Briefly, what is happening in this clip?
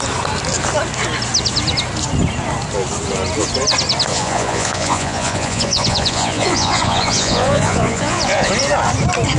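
Open-air ambience with people's voices in the background.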